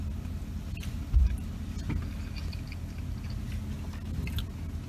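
Close-up chewing and small mouth sounds of someone eating, over a steady low hum. A single low thump about one and a half seconds in is the loudest sound.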